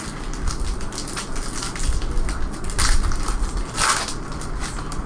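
Foil wrapper of an Upper Deck Artifacts hockey card pack crinkling and crackling as it is handled and torn open, with two louder bursts about three and four seconds in.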